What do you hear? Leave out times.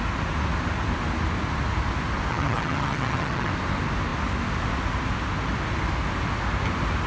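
Distant jet noise from an Airbus A320-216's twin CFM56-5B turbofans as the airliner passes high overhead after departure: a steady, even rumble with a broad hiss and no clear rise or fall.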